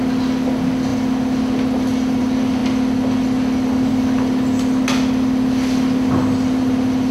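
A steady low humming tone held at one pitch without change, with a faint sharp click about five seconds in.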